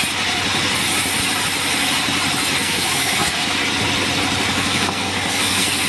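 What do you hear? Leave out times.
Bandsaw sawmill running steadily, its blade cutting acacia wood slabs in repeated passes.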